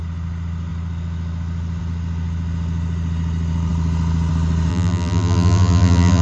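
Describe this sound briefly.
Diesel engine of a semi truck hauling a silage box, driving closer.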